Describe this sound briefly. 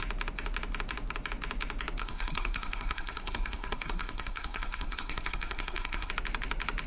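Fast, continuous typing on a KBD67 Lite mechanical keyboard fitted with stock, unlubed switches: a dense stream of keystroke clacks.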